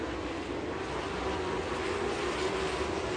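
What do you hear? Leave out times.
Winged dirt-track sprint cars racing, their V8 engines running in a steady, unbroken drone that swells and eases a little as the cars come round.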